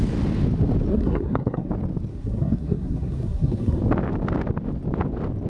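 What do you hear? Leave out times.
Wind buffeting the microphone of a camera on a moving bicycle, a steady low rumble broken by many small rattling knocks from the ride over the path.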